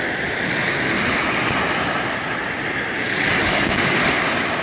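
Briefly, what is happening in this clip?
Small ocean waves breaking and washing through shallow surf.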